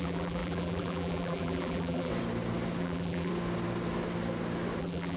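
A JR 211-series electric multiple unit running, heard from inside the train: a steady mechanical hum with several held low tones over a rumble.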